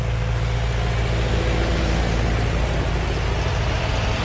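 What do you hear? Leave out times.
Tractor engines approaching, led by a Ford 6610, their diesel running growing steadily louder as they near.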